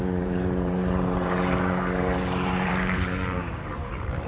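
Pitts Special aerobatic biplane's piston engine and propeller droning steadily at power. About three and a half seconds in the engine note drops away abruptly, leaving a low rumble, as the biplane goes into a tumble.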